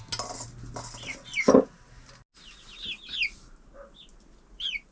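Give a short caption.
Chickens clucking and chirping in short, high, falling calls.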